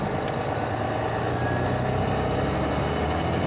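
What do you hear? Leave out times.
Cabin sound of a 2002 MCI D4000 coach with a Detroit Diesel Series 60 diesel.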